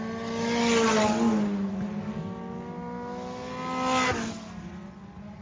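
Dirt-track stock car engines passing close by twice over a steady engine drone. Each pass swells to a peak and then drops in pitch as the car goes by, the second drop sharper.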